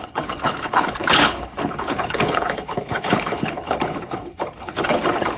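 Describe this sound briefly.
Remote-controlled electric mower chassis driven by wheelchair motors through roller chains: a dense mechanical chain clatter and motor whir with occasional sharp knocks.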